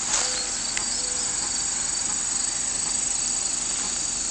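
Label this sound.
cat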